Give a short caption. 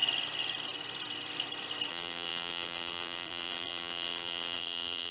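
Milling machine spindle running while a cutter is hand-fed with the quill into a metal part, a steady grinding cutting noise that grows stronger over the cut.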